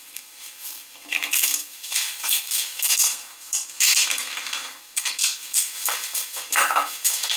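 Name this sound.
drill press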